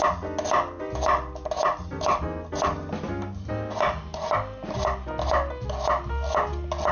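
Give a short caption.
Chef's knife cutting through Korean radish and striking a wooden cutting board.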